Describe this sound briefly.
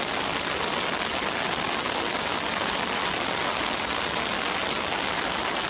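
Heavy torrential rain pouring down in a thunderstorm.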